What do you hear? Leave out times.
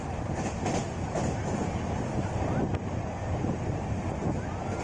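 Moving passenger train heard from inside a coach: a steady running rumble with irregular sharp clacks of the wheels over the rail joints.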